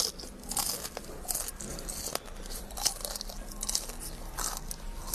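Close-miked biting and chewing of crunchy fried food: a quick string of irregular crackling crunches.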